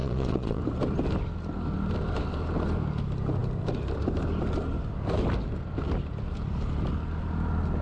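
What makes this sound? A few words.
scooter engine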